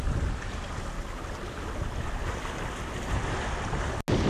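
Wind buffeting the microphone over the rush of water along the hull and wake of a Marieholm IF sailboat under way, a steady low rumble and hiss. The sound cuts out for an instant near the end.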